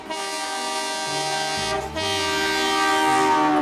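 A train horn sounding one long blast of several tones together. Its pitch drops in the last second as it passes.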